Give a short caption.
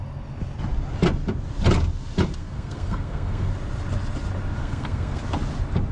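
Knocks and clatter from a pickup-truck camper shell and truck bed as someone moves about and climbs out the open rear hatch.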